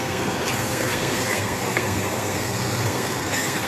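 Potatoes and spice paste sizzling steadily in hot oil in a metal pan, with a couple of spatula clicks against the pan. The masala is fried down until the oil has separated.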